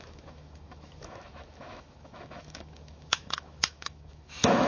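A motherboard burning on a grill, crackling with a few sharp pops past the middle. Near the end a gas jet torch comes on with a loud rush of flame.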